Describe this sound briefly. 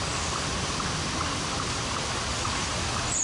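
Woodland ambience.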